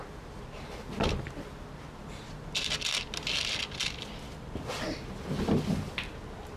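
A hard knock about half a second in as a cordless drill is set down on the table, then small metal screws rattling and clicking in a plastic box as a handful is picked out, followed by a few lighter handling knocks.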